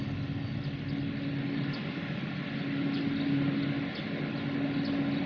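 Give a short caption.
V63 electric locomotive hauling a freight train slowly past.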